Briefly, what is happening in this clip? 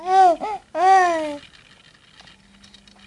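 Baby babbling and cooing.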